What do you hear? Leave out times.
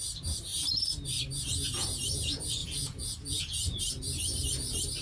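Caged canaries chirping in short, high calls, over faint rubbing and handling noise from fingers working a leg ring onto a young canary.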